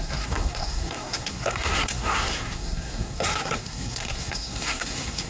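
Irregular light clicks and taps of a small folding metal stand being handled and set up on a cloth-covered table, a few of them in quick clusters, over a steady outdoor background with a faint high insect-like tone.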